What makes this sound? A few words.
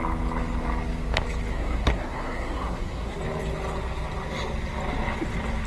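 motor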